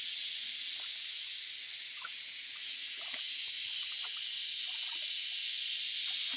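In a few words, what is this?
insects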